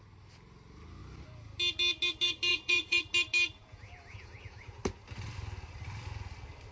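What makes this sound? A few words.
vehicle horn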